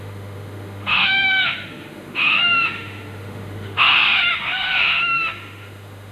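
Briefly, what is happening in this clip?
A bird calling over and over.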